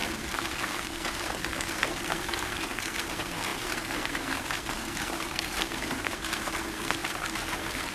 niederfinow, lieper schleuse: fountain - the city, the country & me: fountain in front of boat lift
fountain with gurgling overflow drain
the city, the country & me: may 10, 2014